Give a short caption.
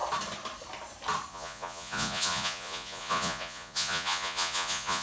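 Great Danes, an adult and a puppy, eating dry kibble from their bowls.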